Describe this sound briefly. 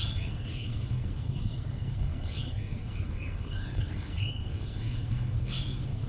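Many birds chirping and calling all around.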